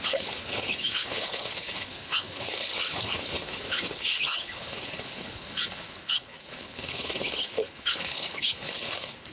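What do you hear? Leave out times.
A group of small songbirds chirping, many short sharp calls overlapping at an irregular pace, with water splashing as they bathe.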